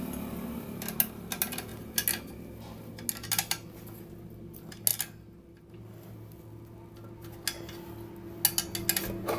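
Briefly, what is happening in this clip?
Light, irregular metallic clicks and taps from hand work on a motorcycle's rear drum-brake fittings.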